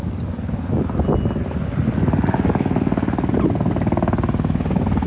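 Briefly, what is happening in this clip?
Firefighting helicopter flying over, its rotor and engine running as a loud, steady din.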